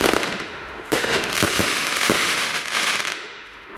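Aerial fireworks bursting: sharp bangs about a second apart with crackling between them, dying down briefly, then a fresh volley of rapid bangs near the end.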